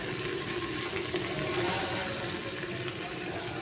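Sliced onions frying in hot oil in a clay pot, stirred with a wire skimmer: a steady sizzling hiss.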